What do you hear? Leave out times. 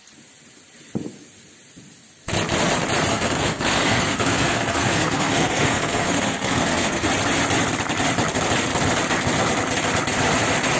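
Food frying in a wok, with stirring and scattered clicks of a utensil against the pan.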